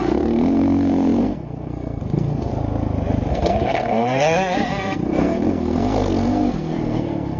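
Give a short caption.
Two-stroke 85cc motocross bike engine revving hard under load, its pitch sweeping up and dropping again and again as the rider accelerates, shifts and backs off through the turns.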